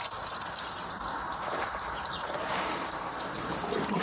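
Water sprinkling from the rose of a plastic watering can onto loose garden soil and plants, a soft, steady patter like light rain. A brief louder sound comes near the end.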